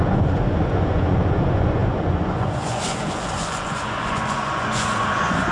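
A car driving along a road: a steady low rumble of engine and tyres, with a hiss of road noise building about halfway through.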